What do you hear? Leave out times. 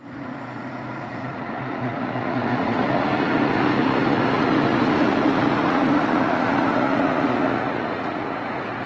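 Diesel engines of a Matisa tamping machine and a Plasser & Theurer SSP 110 SW track machine running along the track with a steady engine drone.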